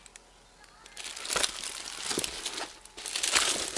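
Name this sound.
plastic film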